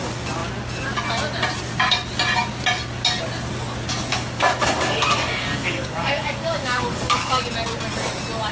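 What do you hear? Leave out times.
Busy restaurant kitchen: metal pans and utensils clattering in many short, irregular strikes, with sizzling from pans on the stove over a steady low hum.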